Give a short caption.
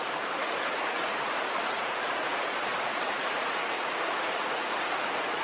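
Shallow mountain river running over rocks in small rapids: a steady, even rush of water.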